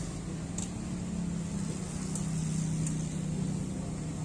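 Motor scooter engine running at low speed: a steady hum that swells slightly midway, with a few faint sharp ticks.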